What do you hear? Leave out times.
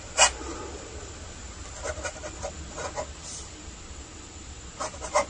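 Fountain pen with a #6 Jowo medium steel nib faintly scratching across thin onion skin paper, writing a line of cursive in short runs of strokes with brief pauses, with a few light ticks of the nib.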